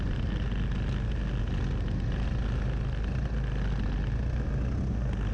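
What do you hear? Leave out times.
Briggs & Stratton LO206 four-stroke single-cylinder kart engine running at a fairly steady part throttle, heard from onboard the kart.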